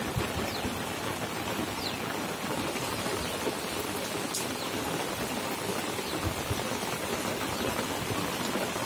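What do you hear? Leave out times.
Steady rain falling on wet ground and puddles.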